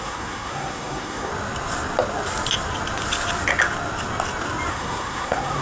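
A few light plastic clicks and taps as a small plastic bottle and its cap are handled and the cap is screwed on, the sharpest about a third of the way in, over a steady hiss.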